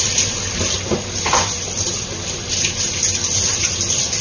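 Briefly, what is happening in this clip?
Water running from a kitchen tap in two long stretches, with scattered clinks and knocks of dishes and utensils in between.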